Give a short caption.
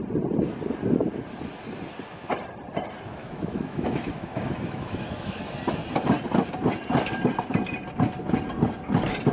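Vintage Montreal streetcar rolling past, its steel wheels clattering over rail joints and a switch in a quick run of clicks.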